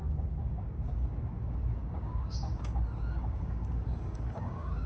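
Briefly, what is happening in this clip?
Domestic hens clucking with a few faint wavering calls, over a steady low rumble.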